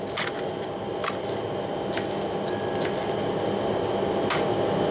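Kitchen knife slicing celery stalks on a plastic cutting board: a handful of separate sharp taps as the blade meets the board, over a steady rushing kitchen background.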